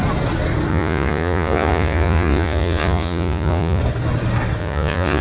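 Collection truck's engine idling with a steady low rumble, and a few sharp knocks of scrap wood being handled, two close together near the end.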